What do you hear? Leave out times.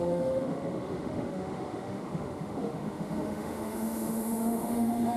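Electric multiple unit moving along the platform at close range: its traction motors whine in several tones that slowly shift in pitch over the rumble of the wheels.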